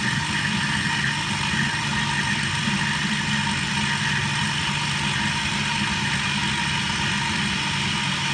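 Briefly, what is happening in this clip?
Countertop blender running at a steady high speed, its motor blending a thick green smoothie in the jug.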